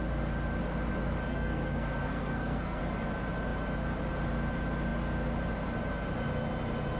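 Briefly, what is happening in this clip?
Ventrac compact tractor running steadily under load with its Tough Cut mower deck cutting overgrown grass: an even engine drone with a steady whine over it.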